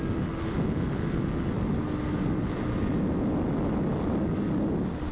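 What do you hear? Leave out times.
Suzuki Bandit 600's inline-four engine pulling at high, steady revs while riding at speed. Its pitch climbs slowly, holds.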